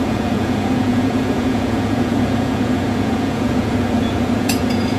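Steady mechanical hum and hiss, with a single sharp click near the end.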